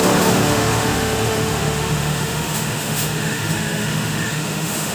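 Steady room hum and hiss, slowly fading, with a couple of faint knocks.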